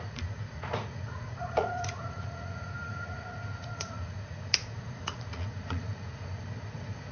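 Hands handling fresh dill on a plastic cutting board: scattered light clicks and taps, the sharpest about four and a half seconds in, over a low steady hum. A faint steady whine is held for about two seconds near the start.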